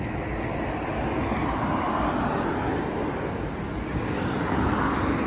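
Road traffic passing close by: a steady rush of vehicle noise that swells about two seconds in and again near the end.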